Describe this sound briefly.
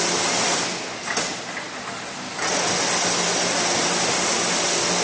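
TMT wire straightening and cutting machine running: a loud, steady mechanical whir with a hum as the wire feeds through the straightening rollers.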